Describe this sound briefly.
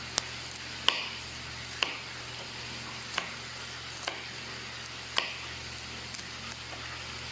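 Chicken frying in hot oil.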